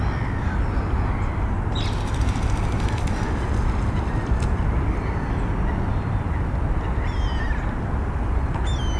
Thamesmead, UK - Southmere 3
Recorded with a stereo pair of DPA 4060s and a Marantz PMD661.